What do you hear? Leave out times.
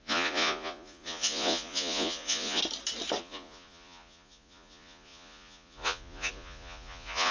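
Bicycle tools and parts handled in a workshop.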